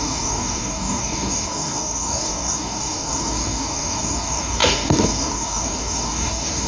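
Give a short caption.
A shot from an AF Ming asiatic horsebow with a feather-fletched carbon arrow.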